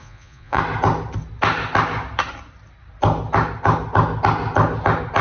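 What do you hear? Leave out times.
Steel cleaver chopping raw meat into mince on a wooden cutting board.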